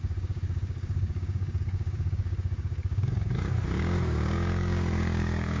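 Quad ATV engine idling with a steady chug. About two and a half seconds in it revs up and holds a louder, higher note as the quad pulls away.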